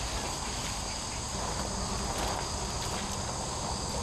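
Steady chorus of insects chirring in the trees, over a low, even rumble.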